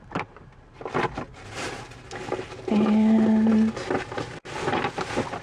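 Clear plastic rubber-stamp cases clicking and knocking as they are handled. About three seconds in, a short steady 'mmm' hum from a woman's voice lasts about a second.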